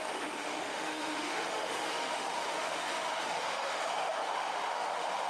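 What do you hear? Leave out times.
Container freight train hauled by a Class 90 electric locomotive passing at speed: a steady loud rumble of wagons on the rails, with faint high ringing tones.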